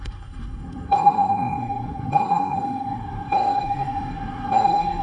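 Four evenly spaced dashboard warning chimes from a 2021 Toyota 4Runner, one about every 1.2 seconds starting about a second in, each a single bright tone that fades away. Beneath them the just-started 4.0-litre V6 idles low.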